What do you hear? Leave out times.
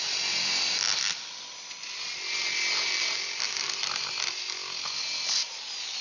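A power tool's wire wheel scrubbing rust off a drop-forged steel adjustable wrench, a loud hiss over the motor's steady whine.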